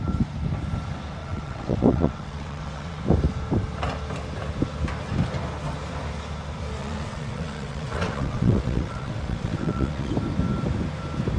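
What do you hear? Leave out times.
Diesel engines of large Volvo excavators running steadily while they sort broken concrete, with several knocks and clunks of concrete chunks being dropped and shifted.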